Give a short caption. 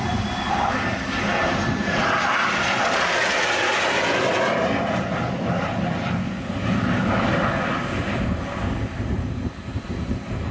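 CF-18 Hornet fighter jet's twin turbofan engines rushing past overhead.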